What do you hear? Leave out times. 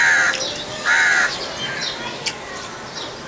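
Crow cawing.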